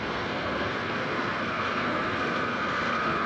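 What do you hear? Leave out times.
A train running past on the rails.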